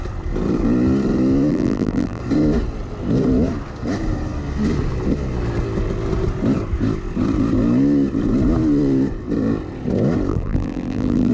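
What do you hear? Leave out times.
Yamaha YZ250X two-stroke dirt bike engine revving up and falling off over and over as it is ridden along a trail.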